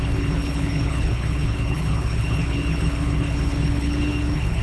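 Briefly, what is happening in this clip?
Towbarless pushback tractor's engine running loud and steady under load, heard from its cab while pushing back an Airbus A320.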